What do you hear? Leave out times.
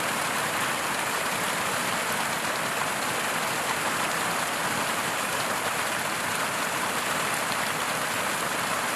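Steady rush of running water from a stream, even and unbroken.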